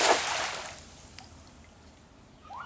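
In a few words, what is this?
cast net splash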